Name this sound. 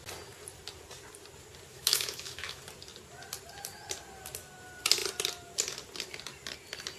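plastic toy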